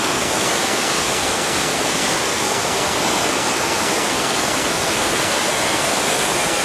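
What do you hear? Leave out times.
Strong wind buffeting the microphone over choppy, wind-whipped water.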